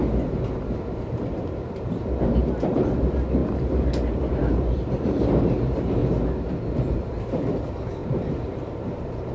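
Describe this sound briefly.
Nankai 30000 series electric train running at about 58 km/h, heard from the front of the cab.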